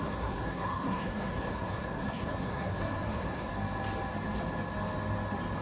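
Electric floor fan running: a steady motor hum with a constant high whine, and a few faint clicks.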